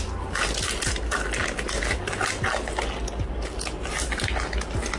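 Plastic vacuum-sealer bag filled with rice crinkling and rustling as it is handled, with many irregular small clicks and crackles.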